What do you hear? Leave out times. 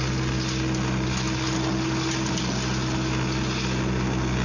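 Kobelco SK50 mini excavator's diesel engine running steadily under hydraulic load as the machine digs and swings.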